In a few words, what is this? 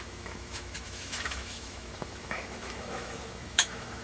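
3D printer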